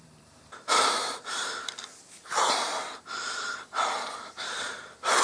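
Heavy breathing right against the microphone: about seven loud, hoarse gasping breaths in quick succession, the last one cutting off sharply.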